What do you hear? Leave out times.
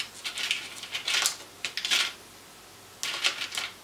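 Rummaging in a clear plastic parts box of pin-header strips: irregular bursts of rattling and clattering, plastic and metal knocking together.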